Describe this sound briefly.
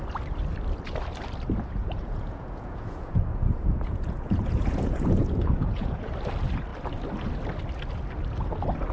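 Canoe paddles dipping and pulling through calm sea water, with repeated small splashes and water lapping along the open canoe's hull, over steady wind rumble on the microphone.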